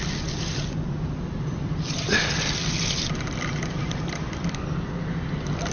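Fishing reel being wound in with a hooked crucian carp on the line, with rushing water noise and light clicks from about halfway through.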